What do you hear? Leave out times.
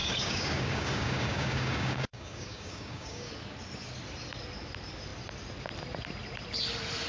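Diesel locomotive approaching in the distance: a low engine hum under a steady outdoor rumble, with a bird chirping briefly.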